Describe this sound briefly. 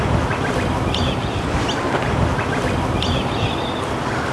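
Birds chirping in short, rising calls over a faint, steady outdoor background.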